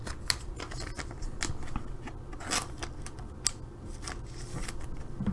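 A trading card being slid into a thin clear plastic sleeve by hand: soft plastic rustling with scattered small clicks, swelling a little about one and a half seconds in and again near the end.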